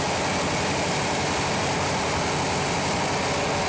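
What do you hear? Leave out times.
A river ferry's engine running steadily, loud and even, with a rush of noise over it.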